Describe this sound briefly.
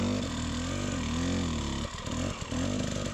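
Enduro dirt bike engine revving up and down repeatedly as the bike is ridden.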